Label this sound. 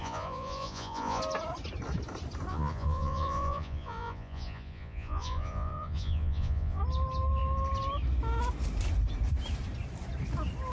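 bird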